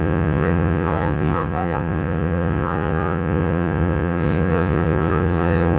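Airbus A320 cabin noise in cruise: a steady drone of the jet engines and airflow with a constant low hum, unchanging throughout.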